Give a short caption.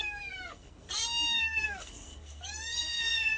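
Young kitten meowing over and over.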